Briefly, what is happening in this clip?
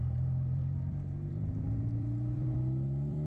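Ferrari F430 V8 pulling away under acceleration.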